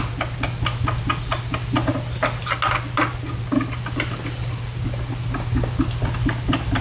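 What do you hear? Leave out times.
Stir stick clicking and scraping against the sides of a small plastic cup as two-part resin is mixed.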